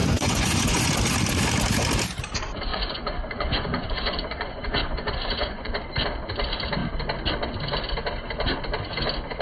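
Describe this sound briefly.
Vintage stationary farm engines running with a steady mechanical clatter of rapid clicks.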